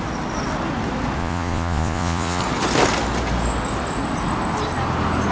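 Busy city-street traffic noise, a steady hum of passing vehicles, with a single sharp knock about halfway through.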